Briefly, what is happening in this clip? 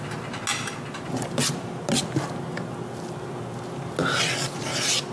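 A few short sharp clatters of metal kitchen utensils against cookware.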